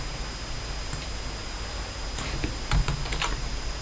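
Sparse, irregular keystrokes and clicks on a computer keyboard, a few separate taps with pauses between and a small cluster about two and a half to three and a half seconds in.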